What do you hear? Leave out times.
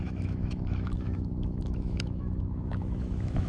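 Daiwa Crossfire LT 1000 spinning reel being cranked to retrieve a lure, giving a rapid, even ticking that pauses a few times, over a steady low hum.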